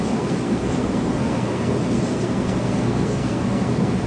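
Dry-erase marker writing on a whiteboard, a series of faint short strokes over a steady low room hum.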